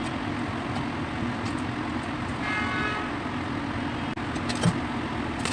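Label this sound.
knife chopping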